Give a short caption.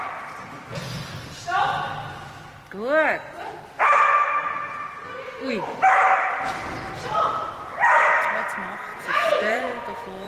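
Collie-type dog barking excitedly.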